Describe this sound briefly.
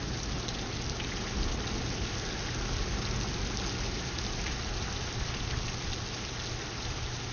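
Steady rain falling in a thunderstorm.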